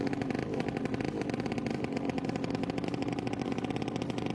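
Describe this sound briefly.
Small racing boat's engine running steadily at high revs, a rapid dense firing note.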